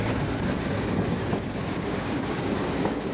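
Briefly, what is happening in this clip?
British Rail Class 47 diesel locomotive approaching and passing with a train of coaches, its engine getting steadily louder as it nears.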